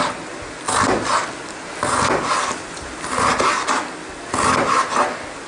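Large kitchen knife cutting stacked raw potato slices into long thin strips on a wooden chopping board: about six strokes, roughly one a second, each a short scrape with a knock of the blade against the board.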